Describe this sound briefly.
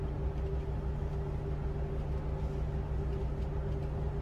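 Tugboat's diesel engine running steadily while towing a loaded coal barge: a low, even drone.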